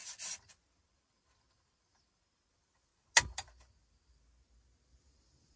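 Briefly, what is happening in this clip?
Water poured from a plastic bottle and the light clatter of a metal cup and bottle being handled.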